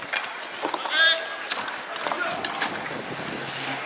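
Inline hockey play: hockey sticks clacking against the ball and each other several times, and skate wheels rolling on the rink surface. A short shout comes about a second in, and wind noise on the microphone runs underneath.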